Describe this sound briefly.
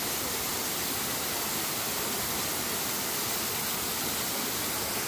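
A waterfall's falling water: a steady, unbroken rush.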